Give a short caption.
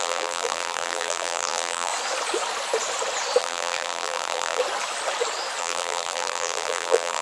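Shallow rocky stream running over stones, a steady babbling rush with occasional louder plinks and small splashes scattered through it.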